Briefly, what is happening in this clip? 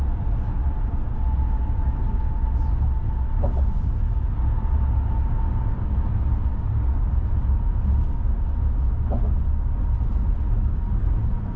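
Car driving at highway speed, heard from inside the cabin: a steady low rumble of tyres and engine, with a thin whine that rises slowly in pitch and a few faint knocks.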